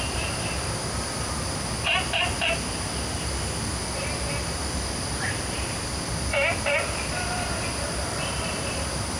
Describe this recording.
Early morning, Frog calls, Dogs barking, Birds singing, Chicken sounds, Zoom H2n MS+XY